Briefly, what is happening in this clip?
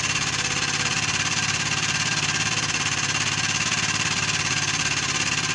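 A small engine on an outrigger fishing boat running steadily at an even speed, a constant drone with no change in pitch.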